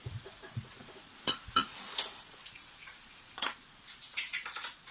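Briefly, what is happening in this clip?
Sporadic light clicks and taps of small sewing-machine handwheel parts being handled on a workbench.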